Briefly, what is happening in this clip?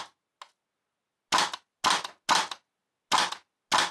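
WE M4A1 gas-blowback airsoft rifle firing, each shot a sharp crack with the bolt cycling. It starts with a string of single semi-auto shots that come faster and faster.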